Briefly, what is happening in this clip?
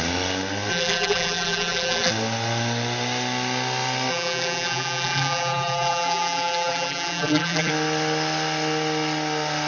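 Portable fire pump's engine running at full throttle during a fire-attack run, pumping water through the hoses.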